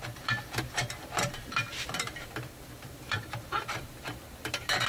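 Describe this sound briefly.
Power-supply cover plate of a Traynor 8/201 mixer being worked loose and pulled off the chassis: irregular clicks, taps and scrapes.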